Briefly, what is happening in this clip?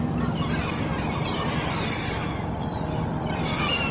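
A flock of gulls calling, many short rising and falling cries overlapping continuously, over a faint steady low hum.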